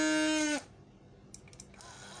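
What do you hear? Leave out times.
Small electric motor of a rechargeable portable juicer blender running empty with a steady high-pitched whine.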